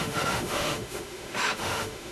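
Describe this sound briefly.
HP Photosmart A532 inkjet photo printer printing its cartridge-alignment page: the print carriage and paper feed run in short, repeated whirring strokes.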